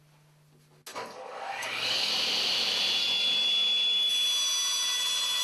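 Table saw switched on about a second in, its motor whine rising as the blade spins up, then running steadily at full speed without cutting anything.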